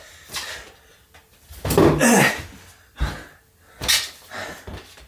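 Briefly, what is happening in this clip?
A man's grunt of effort as he hurls an inflated rubber balloon.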